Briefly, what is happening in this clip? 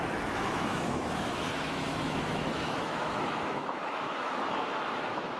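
Road traffic going past, a steady rushing of tyres and engines.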